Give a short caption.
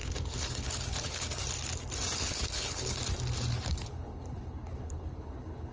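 Shredded, cat-chewed brown packing paper crinkling and crackling as it is handled.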